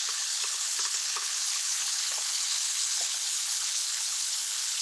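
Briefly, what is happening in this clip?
Thin-sliced marinated beef and sliced onion sizzling steadily in a hot nonstick frying pan as they are stir-fried with chopsticks.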